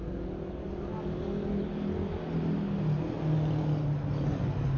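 A motor vehicle's engine running on the street, its tone dropping a little in pitch about two to three seconds in.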